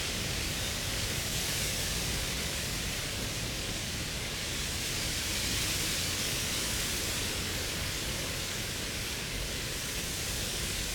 workum: lieuwe klazes leane - the city, the country & me: wind-blown reed
wind-blown reed, young coots and other birds, windturbine in the distance
the city, the country & me: june 22, 2015
22 June 2015, ~14:00